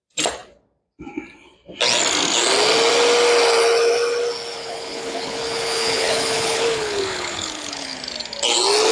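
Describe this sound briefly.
A few handling knocks.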